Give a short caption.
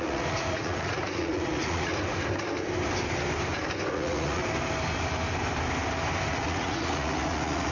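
Kobelco hydraulic crawler excavator's diesel engine running steadily under load as it digs dirt and swings a loaded bucket over a dump truck, with a faint steady whine over the engine noise.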